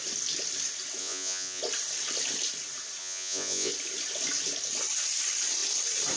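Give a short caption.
Bathroom tap running into a sink, a steady hiss with irregular splashes and knocks, as a shaving brush is rinsed out under it.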